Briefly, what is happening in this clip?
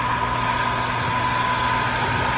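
Swiitol 18 W diode laser engraver running while it engraves: a steady fan-like whir with a constant high tone and a low hum, unchanging throughout.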